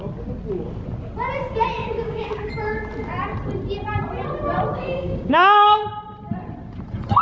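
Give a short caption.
Voices talking and calling out in a large echoing indoor hall.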